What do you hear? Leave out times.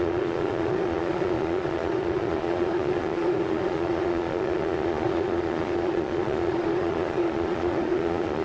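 Steady, loud drone of the ferry MV Salish Eagle's machinery heard from the deck while under way.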